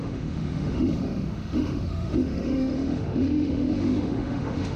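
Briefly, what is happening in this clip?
Dirt bike engine running while ridden over rough ground, the throttle rising and falling. Occasional knocks and clatter of the bike over the bumps.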